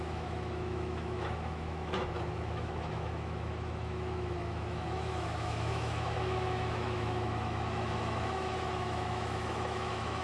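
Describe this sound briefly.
Heavy diesel engines of a knuckleboom log loader and slasher saw deck running steadily.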